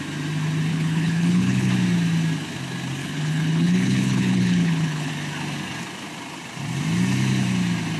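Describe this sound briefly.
Four-wheel-drive engine of a Toyota LandCruiser 80-series wagon revving up and easing off several times as it crawls under load through deep muddy ruts.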